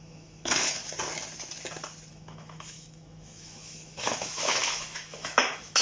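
Granulated sugar scooped with a spoon and tipped onto flour in a bowl: a run of grainy, crunching scrapes, with a few sharp clicks of the spoon near the end.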